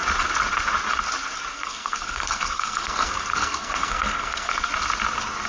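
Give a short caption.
Mountain bike rolling down a dirt trail: the freewheel hub buzzing steadily while coasting, with scattered sharp clicks and rattles from the bike over the rough ground.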